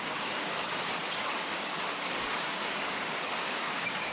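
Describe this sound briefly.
Steady, even hiss of rain falling, loud and unbroken.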